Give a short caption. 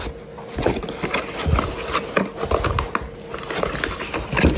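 Hands rummaging through a shipping box of boxed candles: plastic air-pillow packing and paper crinkle and rustle while cardboard boxes knock and scrape, with irregular sharp knocks throughout.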